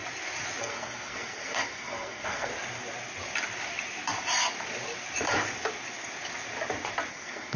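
Metal tongs clicking and scraping against a frying pan as french fries are tossed through sautéing shrimp, with a few sharp clicks over a faint steady sizzle.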